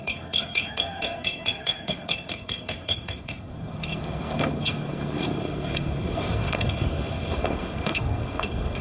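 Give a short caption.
Hand hammer driving a tent peg into the ground to anchor a flysheet guy line.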